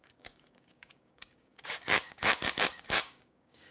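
Cordless drill driving a small screw into the plastic diff cover of an Axial SCX10 II axle: a rasping, grinding run of about a second and a half, starting about two seconds in, after a few faint ticks.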